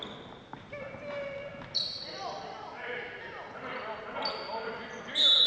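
Basketball bouncing on a hardwood gym floor, with a few short high squeaks and voices echoing in the hall. Right at the end a referee's whistle blows loudly, stopping play for a timeout.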